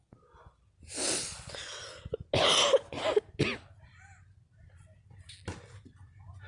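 A person close to the microphone makes a run of loud, breathy vocal bursts, the loudest a little past two and a half seconds in. About five and a half seconds in there is a single sharp slap as a boxing glove lands.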